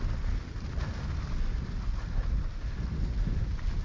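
Mountain bike riding down a dirt trail, heard from a helmet-mounted action camera: wind rushing over the microphone gives a steady rumble, with the patter and rattle of tyres and bike over the ground.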